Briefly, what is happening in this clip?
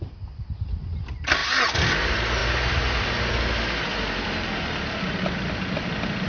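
A few faint thumps.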